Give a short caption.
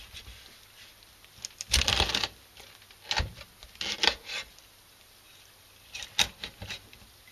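Kitchen knife cutting the head off a horse mackerel, crunching through the backbone in several short bursts of clicks and knocks.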